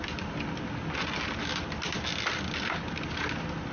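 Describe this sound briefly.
Clear plastic packaging insert of a Funko Pop crinkling and clicking as the vinyl figure is handled in it, with irregular sharp cracks.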